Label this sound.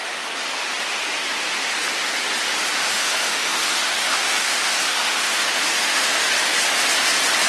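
waterfall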